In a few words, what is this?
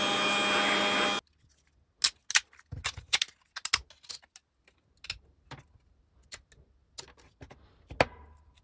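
power tool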